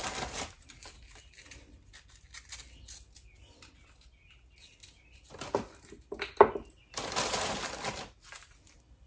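The plastic sleeve of vanilla wafers crinkling as cookies are pulled from it, in two bursts: at the start and again about seven seconds in. Between them come a few sharp clicks and taps as the wafers are handled and laid in the glass dish.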